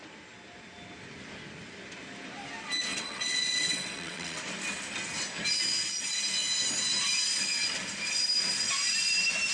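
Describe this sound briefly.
Two ED45 electric locomotives and a boxcar rolling slowly through the station yard, steel wheels squealing in high tones on the rails and points.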